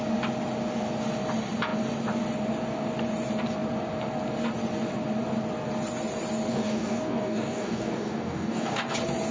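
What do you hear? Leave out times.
JCB 3DX backhoe loader's diesel engine and hydraulics running steadily as the backhoe arm digs, heard from inside the operator's cab, with a steady whine over the engine hum. A few sharp knocks come through at scattered moments.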